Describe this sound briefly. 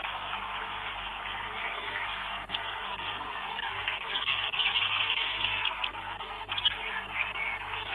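Short bird chirps and calls over a steady hiss.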